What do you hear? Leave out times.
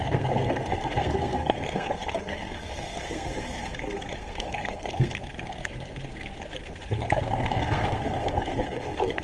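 Underwater water noise heard through a camera housing.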